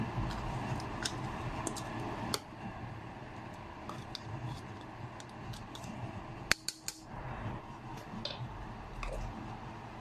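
Scattered light clicks and handling noises of kitchen work, with a few sharper clicks close together about seven seconds in.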